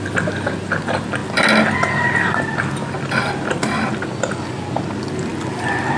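Small crunches of a crisp biscuit being nibbled and crinkles of its plastic wrapper, with one louder rustle about one and a half seconds in.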